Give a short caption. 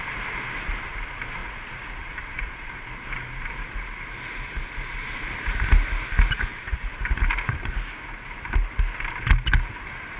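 Wind rushing over a body-mounted action camera's microphone during a fast downhill ski run, with the hiss of edges sliding over packed snow.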